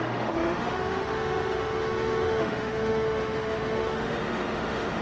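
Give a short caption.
TYM compact tractor's diesel engine running steadily at working throttle while grading.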